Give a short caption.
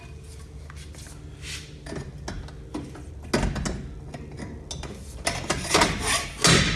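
Metal clanks and knocks from a welded square-tube steel wheel jack being handled and fitted to an aircraft wheel's axle. They come in three clusters.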